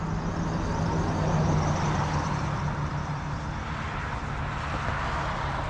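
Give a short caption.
A car driving past.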